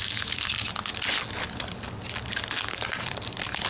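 Foil Magic: The Gathering booster pack wrapper being crumpled in the hands: a dense, rapid crinkling crackle that stops shortly before the end.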